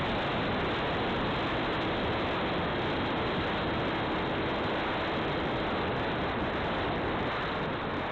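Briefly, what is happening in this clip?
Electric ducted fan of a Habu RC jet running at high power, heard through its onboard camera's microphone as a loud, steady rush of air and fan noise.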